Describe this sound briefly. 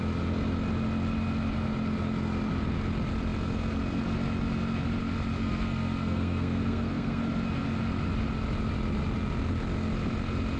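Quarter midget race car's small single-cylinder engine running at a steady, unchanging speed, heard close up from onboard the car, with other quarter midgets running just ahead.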